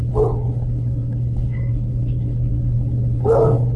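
A pause in speech filled by a steady low electrical hum, with two brief faint voice sounds, about half a second in and near the end.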